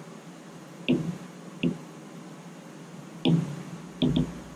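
Apple Pencil tip tapping on the iPad's glass screen: about six light, separate taps, two in quick succession near the end.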